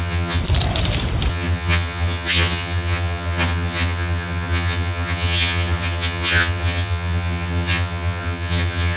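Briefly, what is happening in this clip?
A small twig campfire crackling.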